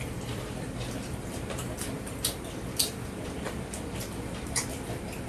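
People eating with their hands: irregular small clicks and smacks of chewing and of fingers and bones against glass plates, over a steady low hum.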